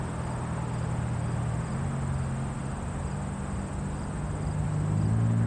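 Insects trilling steadily at a high pitch, with a fainter pulse about twice a second, over a low diesel engine drone that shifts in pitch and grows louder near the end: the locomotives of an approaching freight train.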